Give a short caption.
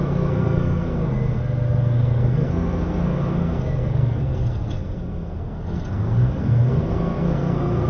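City bus engine heard from the back seats inside the bus, running loud and steady.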